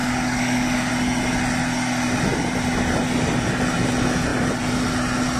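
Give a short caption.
A tractor engine and a Stihl motorized sprayer's small two-stroke petrol engine running steadily together, the sprayer blowing mist, with a steady high hum over the engine drone.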